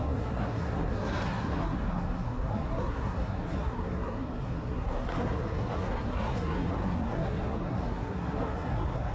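City street noise: a steady rumble of road traffic, with a few short clicks over it.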